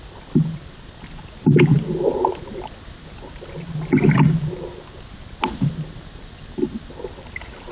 Asker, Norway, contact mic on pole base